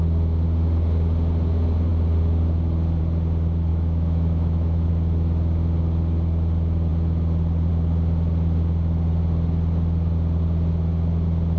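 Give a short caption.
Cessna 150's Continental O-200 four-cylinder engine at full takeoff power, a loud, steady drone heard from inside the small cabin through the takeoff roll and lift-off.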